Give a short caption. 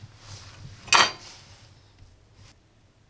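Light handling noises from hand tools at a soldering bench: a run of faint ticks.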